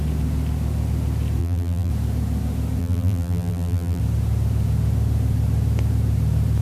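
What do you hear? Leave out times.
BMW i8's 1.5-litre turbocharged three-cylinder petrol engine idling steadily, with no revving.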